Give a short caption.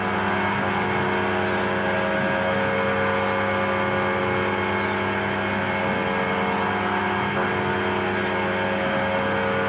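CNC milling machine cutting a metal part with coolant spraying.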